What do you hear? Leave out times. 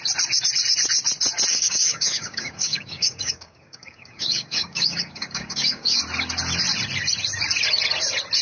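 Budgerigars chattering and warbling continuously in a cage, a dense run of short, high chirps and squawks with a couple of brief pauses.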